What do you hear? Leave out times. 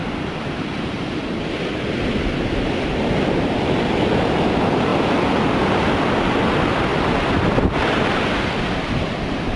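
Storm-driven surf at high tide, breaking and washing up the beach in a steady rush that swells and eases.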